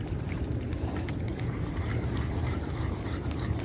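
Low, uneven rumble of wind buffeting the microphone, with a few faint ticks scattered through it.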